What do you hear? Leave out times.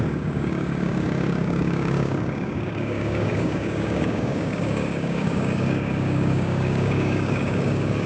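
Motorcycle engine running steadily under way, with rough rumble mixed in.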